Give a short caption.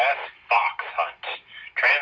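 A recorded man's voice message identifying the fox transmitter, played back over a Baofeng handheld radio's speaker. It sounds thin and narrow, like a radio speaker, and is preceded by a brief hiss as the transmission opens.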